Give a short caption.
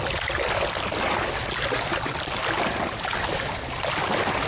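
Running water splashing and gurgling: a steady rush broken by frequent, irregular splashes.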